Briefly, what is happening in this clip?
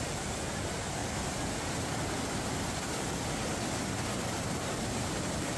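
Huka Falls on the Waikato River: a loud, steady rush of white water churning through the rapids.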